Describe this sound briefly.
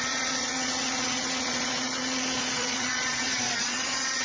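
Electric blender motor running at full speed, blending yogurt and strawberries.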